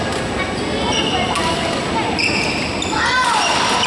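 Badminton rally in a large, echoing hall: rackets hitting the shuttlecock as sharp clicks about half a second and a second and three-quarters in, with a short squeal near the end.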